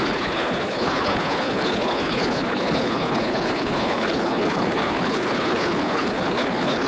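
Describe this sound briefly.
Aerial fireworks display going off in a dense, continuous barrage, the many shell bursts and crackle merging into one steady loud rumble with no single bang standing out.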